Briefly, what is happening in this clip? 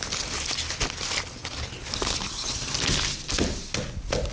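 Crumpled paper crinkling and rustling as it is handled.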